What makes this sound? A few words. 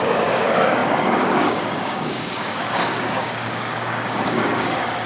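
air compressor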